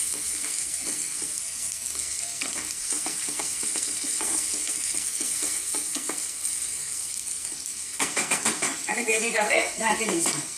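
Chopped onion, tomato, capsicum and green chilli frying in oil in a nonstick pan, sizzling steadily while a spatula stirs and scrapes through them. About seven and a half seconds in come a few sharp knocks, and the sizzle falls away near the end.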